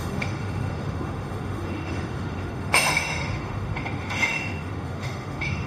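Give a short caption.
Iron gym weight plates clinking and clanking as they are set down, four separate metallic strikes with a short ring.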